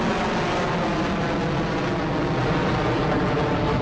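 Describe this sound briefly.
Rocket Lab Electron rocket's nine Rutherford first-stage engines roaring steadily as the rocket lifts off and climbs. The roar has a slow sweep that falls in pitch.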